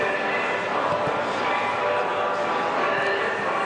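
Many overlapping voices, indistinct shouts and chatter, at a steady level with no single voice standing out.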